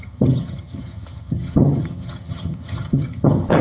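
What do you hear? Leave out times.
Wooden rolling pin rolling out dough on a silicone mat.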